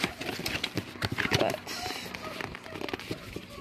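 Cardboard product boxes being shuffled and lifted out of a larger cardboard box: scattered light knocks, scrapes and rustling of card against card.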